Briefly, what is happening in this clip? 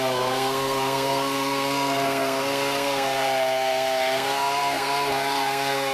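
Chainsaw running at full throttle, cutting through a felled pine log (bucking it into lengths). Its pitch dips and recovers several times as the chain works in the wood.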